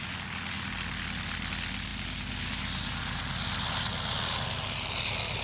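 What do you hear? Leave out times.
A propeller aircraft engine running steadily.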